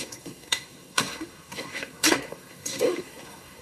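A slotted metal spatula scraping and knocking against the inside of a pressure cooker as mutton masala is stirred, with sharp, unevenly spaced strokes a few times a second. A low sizzle of the frying masala runs underneath.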